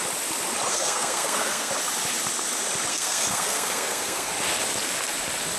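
Steady hiss of a shallow creek's flowing water, with a few faint ticks.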